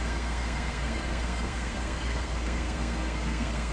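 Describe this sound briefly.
Ventrac compact tractor running steadily with its Tough Cut deck cutting overgrown grass, a constant low engine hum under the rush of the blades.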